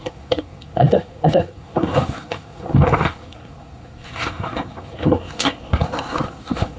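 A paperback picture book being handled and its pages turned: paper rustling and crinkling, with two sharp knocks about a second in.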